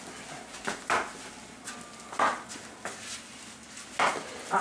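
Three sharp blows, about a second and a half apart, of a young man with severe autism hitting himself in the head: self-injurious behaviour. A short vocal sound comes at the very end.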